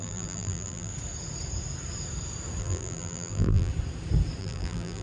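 A steady high-pitched insect tone over a low rumble of outdoor background noise. About two-thirds of the way through there is a loud thump, and the insect tone stops at that moment; a smaller thump follows a little later.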